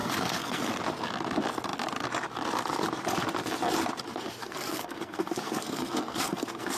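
Cardboard of a trading-card box lid being torn and peeled apart by hand: a continuous run of crackling rips and scrapes with many sharp clicks.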